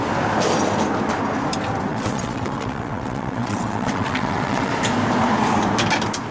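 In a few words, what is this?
vehicle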